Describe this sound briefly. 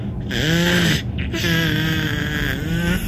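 Baby vocalizing: three drawn-out, pitched babbling sounds.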